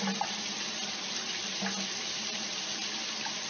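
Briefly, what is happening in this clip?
Tap water running steadily and splashing down onto a cat sitting in a white basin.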